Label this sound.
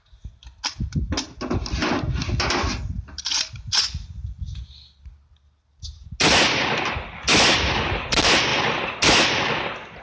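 shotgun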